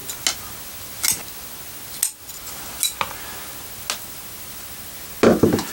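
A handful of sharp, separate clicks and taps from bonsai hand tools being handled while roots are worked on a rock. The loudest click comes a little after two seconds in, and a louder bout of handling noise follows near the end.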